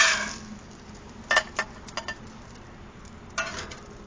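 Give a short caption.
An egg frying in oil on a steel flat-top griddle, sizzling.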